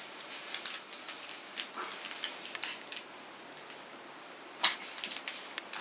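A Pomeranian's claws tapping on a wooden parquet floor as it shifts about: scattered light clicks in two clusters, the loudest a little past halfway.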